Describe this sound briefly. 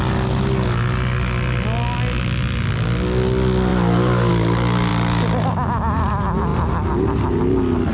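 ATV engines revving hard in deep mud, pitch climbing and falling in repeated surges.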